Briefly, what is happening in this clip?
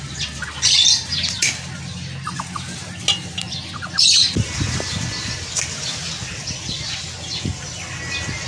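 Chickens squawking now and then, with scattered clicks and rustles from handling a dry hyacinth bean vine.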